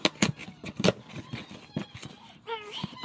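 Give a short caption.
Packing tape being peeled and ripped off a cardboard box and the flaps pulled open: a run of sharp rips and crackles.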